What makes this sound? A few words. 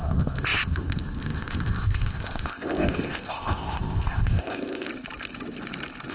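water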